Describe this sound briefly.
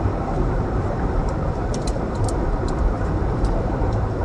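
Steady low rumble of a car idling, heard inside the cabin.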